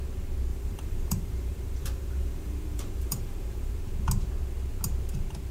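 Computer mouse clicking: about nine sharp, irregularly spaced clicks over a low steady hum.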